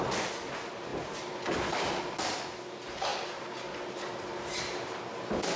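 Punches from boxing gloves landing during sparring: about seven sharp smacks, some in quick pairs, at uneven intervals.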